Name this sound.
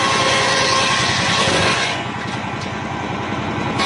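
circular saw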